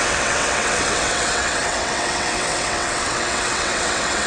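Refrigeration vacuum pump running steadily, an even hiss with a faint steady tone, while it pulls a mini-split system down to a deep vacuum of about 150 microns.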